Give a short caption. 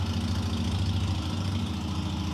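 Harley-Davidson 883 air-cooled V-twin engine idling steadily and loudly.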